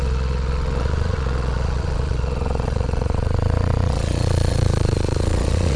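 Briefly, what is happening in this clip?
2019 BMW R nineT Pure's air/oil-cooled 1170 cc boxer twin running at a steady pitch.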